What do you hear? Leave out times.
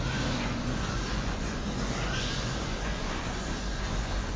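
Steady room ambience: a low hum under an even hiss, with no distinct events.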